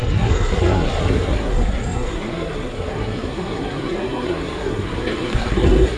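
Car driving slowly over a cobblestone street: a steady low rumble of engine and tyres, a little quieter in the middle and swelling again near the end.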